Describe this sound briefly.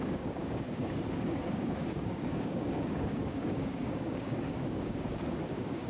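Heavy hail and rain pouring down, a dense steady hiss heard in three successive clips, with a few sharp clicks in the first.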